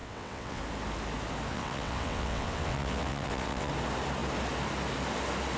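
Mountain river rushing over rocks and small rapids, a steady rush of water that grows louder over the first two seconds and then holds. A low steady hum runs underneath.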